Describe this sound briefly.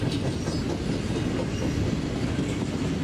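Double-stack container well cars of a freight train rolling past close by: a steady rumble of steel wheels on rail, laced with a rapid run of clicks as the wheelsets pass.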